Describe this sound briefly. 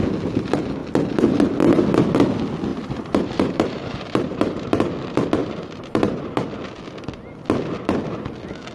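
Aerial fireworks bursting.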